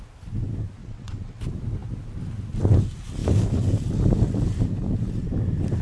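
Wind buffeting the camera microphone in gusts, a low uneven rumble with its strongest gust about two and a half seconds in.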